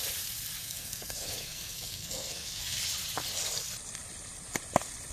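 Peeled boiled eggs and chillies sizzling in hot oil in a wok, stirred with a wooden spatula that scrapes the pan about once a second. After about four seconds the sizzle drops lower and a couple of sharp clicks sound near the end.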